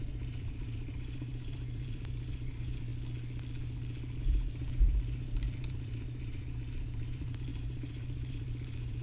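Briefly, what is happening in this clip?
Steady low electric hum of a rod-turning motor slowly rotating an epoxy-coated fishing rod.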